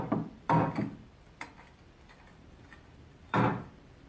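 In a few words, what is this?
jigsaw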